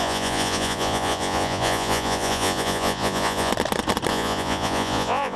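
Paintball markers firing rapidly, a dense, continuous string of sharp pops from many guns at once.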